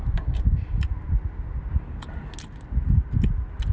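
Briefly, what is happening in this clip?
Close-up eating sounds from a cooked brown crab being pulled apart by hand: crackling and clicking of shell and claws breaking, with wet chewing and smacking.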